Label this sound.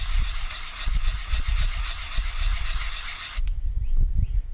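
metal sanding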